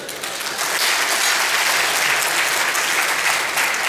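Audience applauding in a hall, building over the first second and then holding steady.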